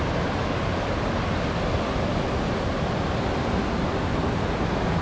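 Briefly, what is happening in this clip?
Waterfall: a steady rush of falling water.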